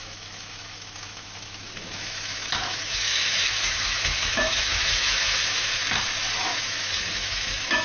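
Grated vegetable galette mixture frying in oil in a pan, the sizzle growing much louder about two and a half seconds in as a second spoonful goes into the hot pan. A few light clicks of a spoon against the pan come through it.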